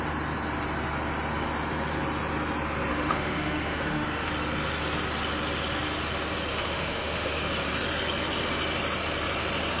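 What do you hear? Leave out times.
Truck engine running steadily while the truck is stuck in deep mud.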